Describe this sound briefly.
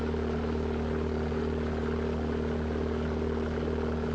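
Outrigger fishing boat's engine running steadily at speed, with water rushing in the wake.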